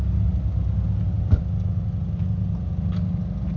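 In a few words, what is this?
car engine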